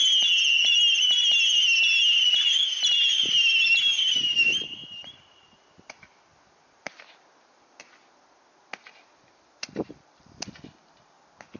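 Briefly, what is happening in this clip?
A firework barrage firing a long salvo of whistles: many shrill whistles sound together, the pitch dipping over and over, with low launch thumps underneath.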